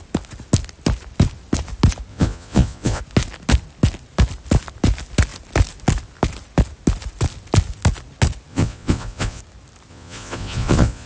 Sound effects > Objects / House appliances
Running on concrete with jump and landing
Thanks. i’ll make it a little scavenger hunt for me
concrete, footsteps, landing, movement, parkour, running, shoes